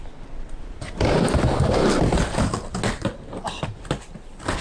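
Skateboard riding: wheels rolling with a rushing noise and a run of sharp clacks and knocks from the board, getting loud about a second in.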